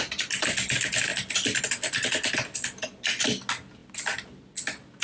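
Typing on a computer keyboard: a quick, dense run of keystrokes, thinning to a few separate taps in the last couple of seconds.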